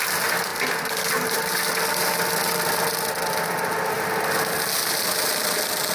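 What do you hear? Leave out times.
Bobcat T190 compact track loader's turbo diesel running hard while its Brushmonster rotary cutter shreds brush and saplings, with dense crackling and splintering of wood over a steady engine and cutter drone.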